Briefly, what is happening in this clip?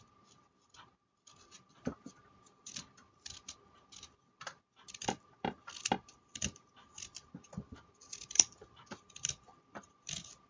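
Small knife scraping the skin off a fresh dandelion root.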